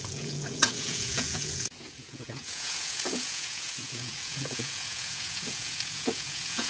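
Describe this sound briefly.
Shallots, garlic, shrimp and wood ear mushrooms sizzling in hot oil in a wok while a spatula stirs them, scraping and tapping against the pan.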